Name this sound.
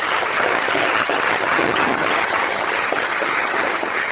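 applause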